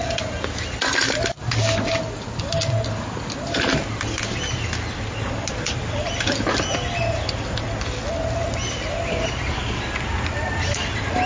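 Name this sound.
crab shell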